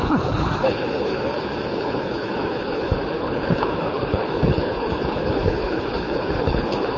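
Steady rush of whitewater in a river course, with wind rumbling on the microphone.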